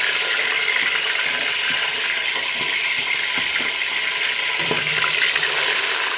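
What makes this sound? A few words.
frying oil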